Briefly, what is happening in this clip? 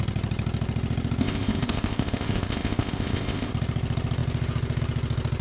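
Small engine of a modified off-road riding lawn mower running steadily as it crawls along the trail.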